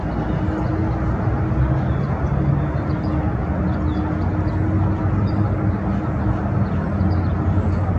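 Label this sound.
engine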